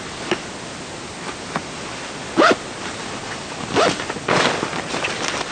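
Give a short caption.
Zipper on a tipi tent's door being pulled in several short strokes, with rustling of the tent fabric.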